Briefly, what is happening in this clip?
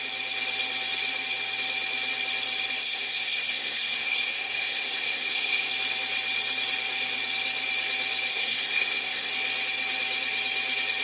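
Small HQ400 lathe-mill-drill spinning a brake drum at about 500 RPM while the tool takes a heavy cut.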